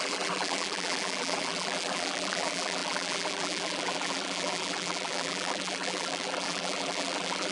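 A steady, even rushing hiss that holds at the same level throughout, with no separate knocks or tones.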